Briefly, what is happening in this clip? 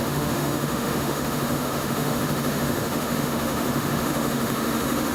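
Kobalt air compressor with a cast-iron pump running steadily while filling its tank from empty.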